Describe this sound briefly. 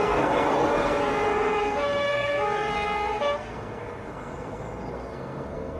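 A fire engine's two-tone German Martinshorn sounding, switching back and forth between two notes as the truck passes on an emergency run.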